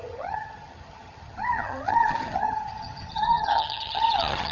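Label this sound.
animal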